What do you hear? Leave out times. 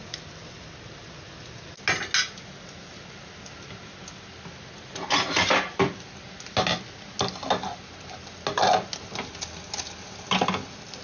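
Egg, shrimp and okra frying in a nonstick pan with a faint, steady sizzle.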